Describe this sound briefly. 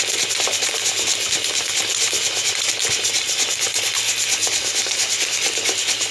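Five eggs frying in very hot oil in a pan, a steady sizzle with dense, fine crackling.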